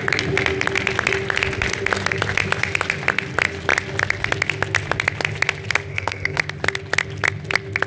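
A small crowd applauding, with many sharp separate claps; the clapping thins out near the end.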